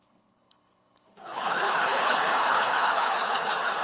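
A sitcom studio audience laughing. The laughter starts about one and a half seconds in, after a near-silent pause with a faint hum, and carries on loud and steady.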